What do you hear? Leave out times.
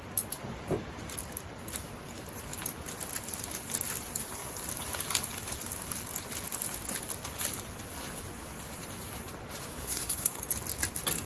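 Baking-paper parcels crinkled and pulled open with chopsticks and fingers.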